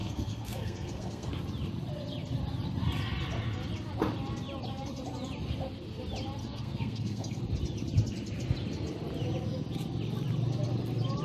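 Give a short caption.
Outdoor ambience with steady rustling noise on a phone microphone and occasional faint bird chirps.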